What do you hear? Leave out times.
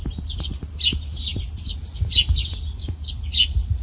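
Small birds singing.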